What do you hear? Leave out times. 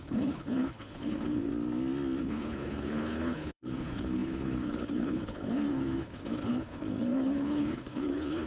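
Dirt bike engine running on a trail, its revs rising and falling with the throttle.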